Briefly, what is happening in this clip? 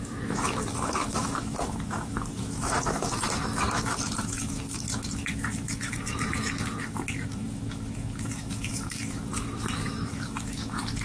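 Kittens chewing raw liver: faint chewing and clicks in bouts.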